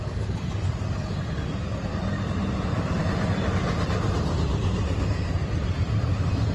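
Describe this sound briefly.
Union Pacific double-stack container train rolling past.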